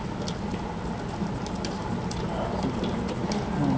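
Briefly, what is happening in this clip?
Light scattered clicks and rustling of hands handling a model helicopter's airframe, over a steady low background hum.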